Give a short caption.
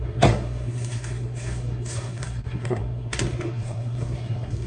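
Small items being handled on a hard surface: light, irregular clicks and taps.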